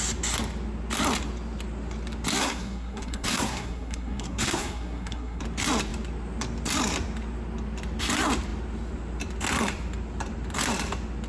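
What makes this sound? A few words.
air tool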